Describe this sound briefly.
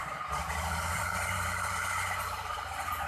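Heavy diesel engines running steadily: a dump truck running with its bed raised to tip soil.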